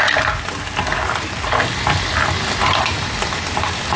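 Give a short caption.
Mussel shells clattering against each other and the pan as they are stirred with a silicone spatula in sizzling garlic butter.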